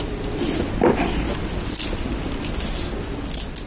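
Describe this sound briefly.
Small scissors snipping crochet yarn ends: a few short, quiet snips and clicks.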